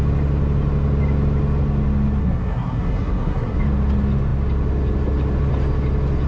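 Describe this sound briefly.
Cummins diesel of a straight-piped Peterbilt 379, a steady low drone heard from inside the cab while cruising at highway speed.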